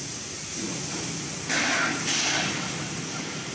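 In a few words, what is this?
hiss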